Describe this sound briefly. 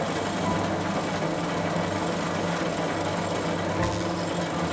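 Roller sorting machine running, with a steady, rapid rattle of small metal screws as they are sorted and defective ones are picked out.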